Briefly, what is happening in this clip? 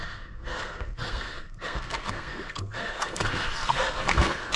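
Noise of a giant trevally fight at the boat's side.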